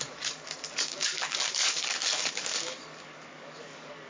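Foil wrapper of a trading-card pack torn open and crinkled, and the cards slid out: a quick run of crackles and clicks, busiest between one and three seconds in, then settling.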